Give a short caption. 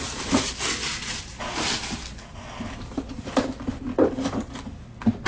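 Sealed box of trading cards being opened and its packs handled: wrapping cut and torn, with crinkling and many small taps and clicks of cardboard.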